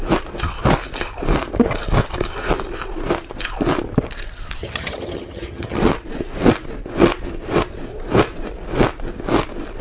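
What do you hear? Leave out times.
Close-miked chewing of a mouthful of crushed ice.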